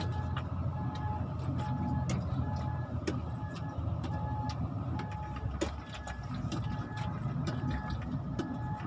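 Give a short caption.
MAN TGS truck's diesel engine running at low revs while reversing, heard from inside the cab.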